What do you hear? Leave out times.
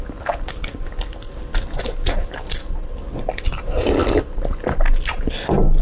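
Close-miked eating sounds: a person biting and chewing soft braised pork belly.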